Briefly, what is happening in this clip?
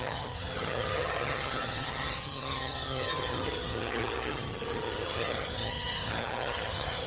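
Radio-controlled 3D helicopter flying aerobatics: a steady high whine from the rotor drive that wavers slightly in pitch, with the blades whooshing in repeated swells as it flips and turns.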